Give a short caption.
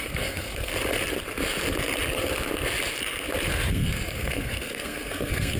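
Mountain bike rolling fast down a rough dirt trail: tyre rumble and wind on the microphone, with the bike rattling and clicking over bumps.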